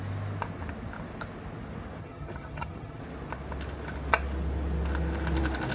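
Small metal clicks and clinks of gearbox shafts and gears being slid and seated into a Honda EX5 engine's crankcase half by hand, with one sharper clink about four and a half seconds in and a quick run of light ticks just after. A low steady hum runs underneath.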